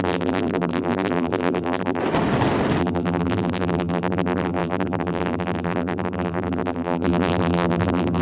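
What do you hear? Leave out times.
Controlled demolition of a long road viaduct.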